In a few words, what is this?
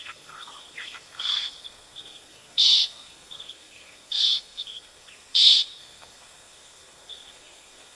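animal calls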